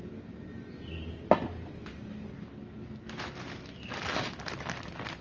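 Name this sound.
plastic bag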